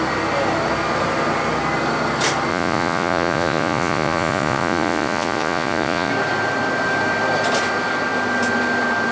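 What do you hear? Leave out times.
Diesel railcar running and slowing, heard from inside near the cab: a steady engine drone and running noise.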